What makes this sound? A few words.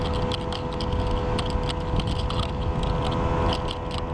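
outboard motor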